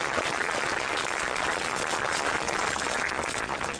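Audience applauding, a dense patter of hand claps that thins out and fades near the end.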